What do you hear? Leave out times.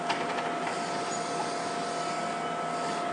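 A steady machine noise: an even hiss with a constant whine, unchanging throughout.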